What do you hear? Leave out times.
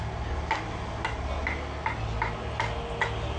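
A wooden baton knocks on the spine of a hand-forged batoning knife, driving the blade through a wooden board.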